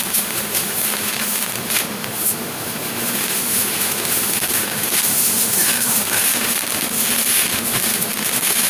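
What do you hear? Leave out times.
Shaving foam being rubbed between the hands and worked close to the microphone.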